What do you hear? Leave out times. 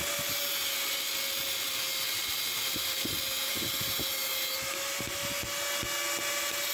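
Electric angle grinder with a thin cutting disc cutting through the weld between a hydraulic tipper cylinder's eye bracket and its tube. It gives a steady motor whine that dips slightly in pitch now and then, over a high grinding hiss.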